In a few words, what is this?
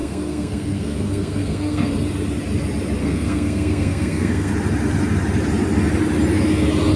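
engine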